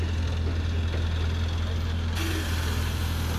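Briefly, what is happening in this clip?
ACE Hydra 12XW crane's diesel engine running steadily with a deep drone.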